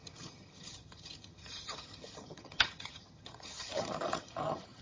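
A page of a large hardcover picture book being turned by hand: soft paper rustling and sliding, with one short tap nearly three seconds in.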